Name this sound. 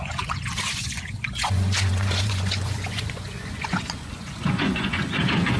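water splashing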